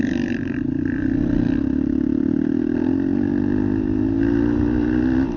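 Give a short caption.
ATV (quad) engine running under throttle, its pitch rising and falling slowly.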